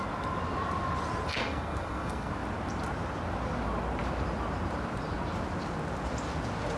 Park Vladimira Nazora, Rijeka, Croatia - Dog